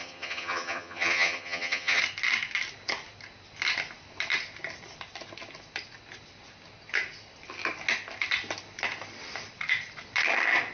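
A plastic toy knife sawing at and tapping plastic toy fruit pieces on a play board, making scattered clicks and scrapes, with one longer, louder scrape near the end.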